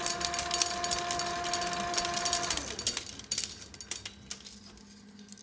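Reel machine running: a steady hum with dense crackling clicks. The hum sags slightly in pitch and stops about two and a half seconds in, and the crackles then thin out and fade away.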